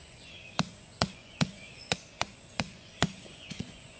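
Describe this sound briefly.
Small hatchet chopping a thin stick against the ground.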